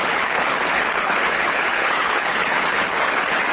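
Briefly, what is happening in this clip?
Large theatre audience applauding steadily, a dense, even clapping that holds at the same level throughout.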